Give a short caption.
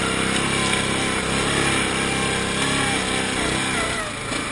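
Yamaha Grizzly 700 ATV's single-cylinder four-stroke engine running under way on a trail, its pitch rising and falling as the throttle is opened and eased.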